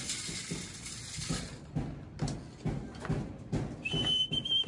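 Grain feed pouring out of a scoop, then a few soft knocks, and near the end a person's short, high whistle, rising slightly: a pigeon keeper calling his birds in to feed.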